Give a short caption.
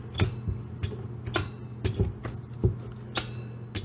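A handheld needle meat tenderizer pressed again and again into a raw ribeye steak on a plastic sheet.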